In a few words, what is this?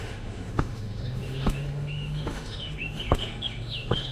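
footsteps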